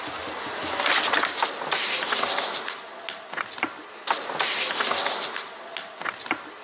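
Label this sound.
clicks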